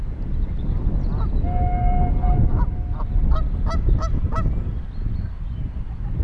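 Canada geese honking: a steady held note about two seconds in, then a quick run of about six honks. A low wind rumble on the microphone runs underneath.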